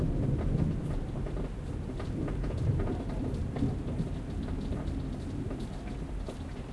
Lightning & Thunder
Some cool thunderstorm sounds I recorded from my appartment window.